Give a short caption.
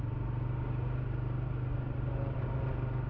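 Small motorbike engine running steadily as it carries a rider along a narrow path, a continuous low hum.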